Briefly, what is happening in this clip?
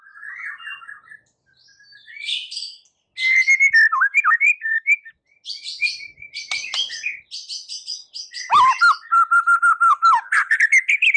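White-rumped shama (murai batu) singing: a rapid run of varied whistles, chirps and short trills.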